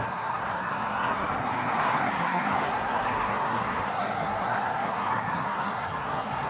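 Steady rushing roar of the Severn bore, the tidal wave surging up the river, swelling a little midway, with a few faint bird chirps.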